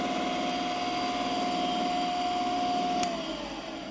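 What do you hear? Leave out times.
Wolf Blazer 6-inch round-knife textile cutter's electric motor switched on with a click and running with a steady whine, its round blade spinning.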